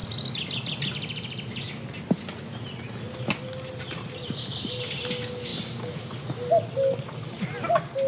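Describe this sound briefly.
Birds calling over an open-air background, with scattered light clicks and knocks from a column of soldiers walking with muskets and gear on a dirt path.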